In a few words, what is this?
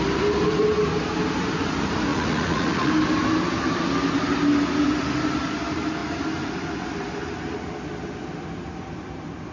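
metro train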